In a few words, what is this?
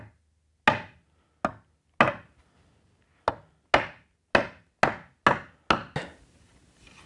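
rubber mallet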